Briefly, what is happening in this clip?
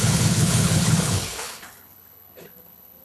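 Chevrolet 350 V8 idling through side exhaust pipes with a steady, loud, lumpy beat.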